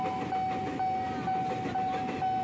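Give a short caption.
KRL commuter electric train running past a level crossing, its wheels rumbling and clacking over the rail joints.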